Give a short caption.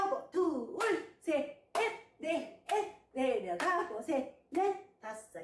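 A woman counting the exercise beats aloud in Korean, one short word after another.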